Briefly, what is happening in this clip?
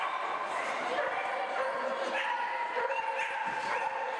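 Dogs barking again and again over a steady murmur of people's voices.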